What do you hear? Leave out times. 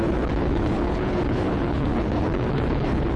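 Small drone's electric motors and propellers running loud and steady, recorded close up by the drone's own camera, the buzzing pitch drifting slightly up and down.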